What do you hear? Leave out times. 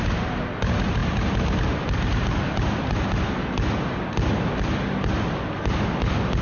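A fireworks-laden ceremonial cart going off.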